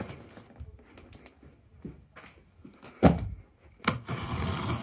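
A package being handled: scattered light clicks and taps, a sharp knock about three seconds in and another a second later, then about a second of rustling near the end.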